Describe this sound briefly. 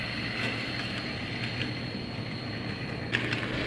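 HO scale PCC streetcar model (Bowser) running on its track.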